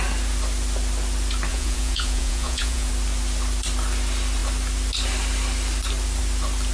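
A steady low hum with a handful of faint, irregular clicks and ticks. The sharpest click comes about four and a half seconds in.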